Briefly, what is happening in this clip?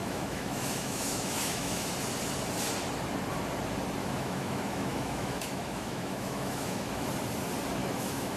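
Steady hum and hiss of supermarket background machinery, with a few short rustles and clicks scattered through.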